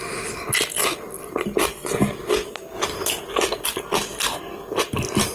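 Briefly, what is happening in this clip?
Wet chewing and lip smacking of a person eating salted iwashi fish by hand: a string of irregular, sharp mouth clicks.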